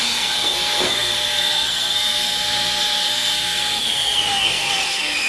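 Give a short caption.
Benchtop table saw running and cutting through a block of wood, with a high steady whine.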